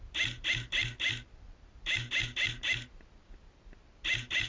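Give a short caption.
Airsoft rifle fired in quick semi-automatic strings.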